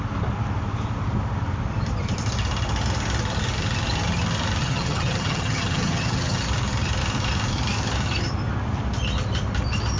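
Boat outboard motor idling, a steady low rumble as the boat creeps in at low speed. A hiss comes in about one and a half seconds in and stops about eight seconds in.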